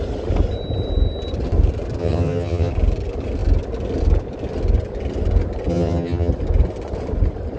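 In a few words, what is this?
boat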